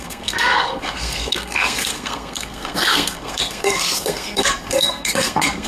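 Forks clinking and scraping against plates as several people eat noodles, with irregular sharp clicks and a few longer slurps of noodles.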